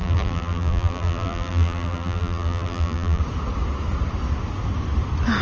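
Steady hum of city road traffic with a low rumble, and one short noise about five and a half seconds in.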